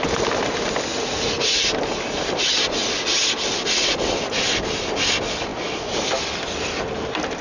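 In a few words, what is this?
rubbing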